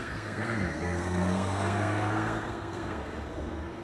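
City traffic at a stop: a car driving past close by while a trolleybus pulls in to the kerb, with tyre noise and a steady motor hum. The noise swells about a second in and eases off later.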